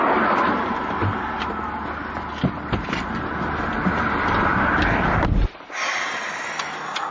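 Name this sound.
car door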